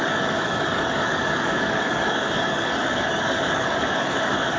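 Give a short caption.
Helicopter cabin noise in flight: the steady rush and whine of the turbine engine and rotor. The tone shifts abruptly a few times along the way.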